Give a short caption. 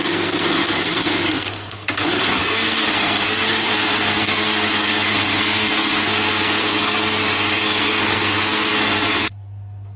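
Countertop blender running, blending avocado, milk and ice into a shake.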